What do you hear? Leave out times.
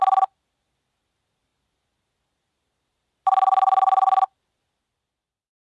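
A telephone ringing.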